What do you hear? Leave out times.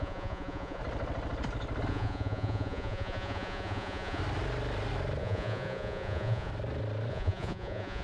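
Enduro motorcycle engine running steadily under way on a muddy forest track.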